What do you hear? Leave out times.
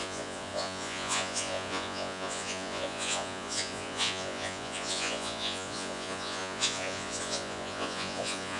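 Close-up wet chewing and mouth clicks of people eating oxtail kare-kare and rice by hand, with irregular sticky ticks of fingers working the sauce-soaked food.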